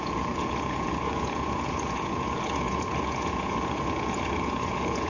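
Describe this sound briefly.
Chameleon Cantina drinking fountain running, its water flowing in a steady, continuous trickle.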